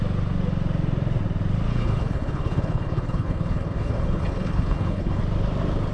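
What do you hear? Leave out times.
Motorcycle engine running steadily under the rider, heard from on board.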